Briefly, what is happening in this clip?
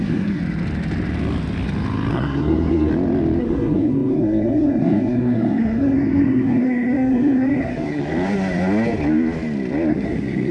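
Motocross bike engine heard from on board, revving up and down through the gears under hard acceleration.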